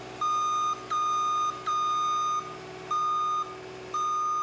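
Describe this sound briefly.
ASV RT-120 Forestry compact track loader.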